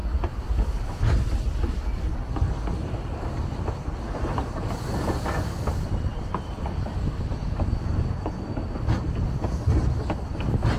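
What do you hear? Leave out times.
Narrow-gauge train running on the Durango and Silverton line: a steady low rumble with irregular clicks and knocks of wheels over rail joints.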